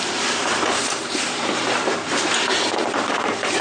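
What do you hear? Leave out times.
Irregular metallic clinking and rattling as a chain wrench is fitted around the crankshaft pulley to lock it, its chain and steel handle knocking against the pulley and engine parts.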